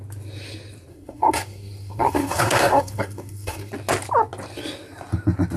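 Birds calling in several short bursts, some with brief pitched notes, over a low steady hum.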